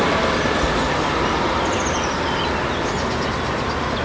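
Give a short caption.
Electric passenger multiple-unit train rolling past along the riverside track.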